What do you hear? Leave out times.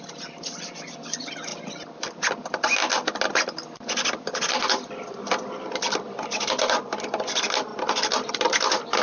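Hand sanding of pine with fine 180-grit sandpaper.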